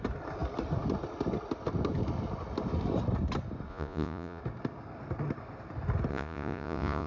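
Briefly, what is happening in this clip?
Small hard wheels of a kick scooter rolling over a concrete sidewalk: a steady rumble broken by frequent, irregular sharp clacks as the wheels cross the joints between slabs.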